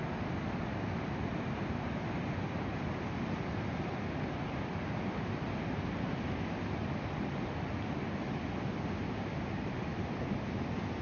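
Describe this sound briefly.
Floodwater of the New River rushing over Sandstone Falls: a loud, steady rush of whitewater rapids at high water.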